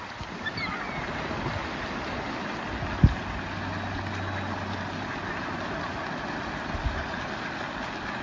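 Distant din of a large flock of seabirds calling over the sea, blended with wind and water noise, with a few thin calls standing out about half a second in. A short low thump about two and a half seconds in.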